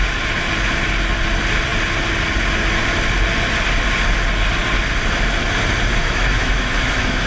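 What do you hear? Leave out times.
Snowmobile engine running at a steady cruise under a continuous rush of wind and track noise, its note slowly wavering up and down.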